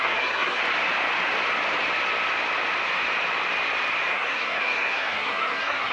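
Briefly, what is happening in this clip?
Turbine helicopter running on the ground with its rotor turning.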